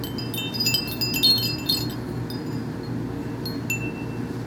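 Wind chimes jingling: a dense flurry of high ringing notes in the first two seconds, then a few single notes ringing out.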